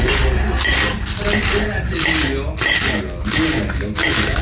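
A spoon stirring the chicken empanada filling, scraping and clinking against its cookware about every two-thirds of a second.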